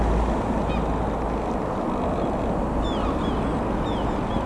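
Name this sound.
light aircraft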